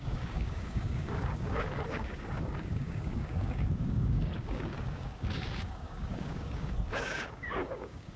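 Wind buffeting an outdoor microphone: a heavy, uneven low rumble with short hissing gusts, the strongest about seven seconds in.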